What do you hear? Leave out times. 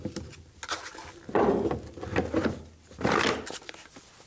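Hard plastic battery pack of a Unitree Go2 Pro robot dog being slid and pushed into the battery slot in its body: scraping and knocking of plastic on plastic.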